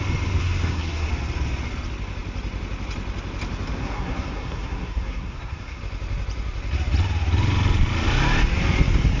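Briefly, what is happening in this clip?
Kawasaki Versys-X 300 parallel-twin motorcycle engine, quieter while slowing and idling at a stop.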